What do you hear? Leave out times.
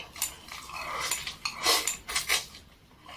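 Close-miked eating: slurping mie ayam noodles and chewing, with chopsticks knocking against the stainless-steel bowl. Short wet strokes come in irregular bursts.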